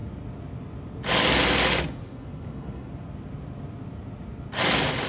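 Industrial sewing machine running in two short stitching runs as it sews invisible-zipper tape down. One run lasts under a second; the second starts near the end and carries on.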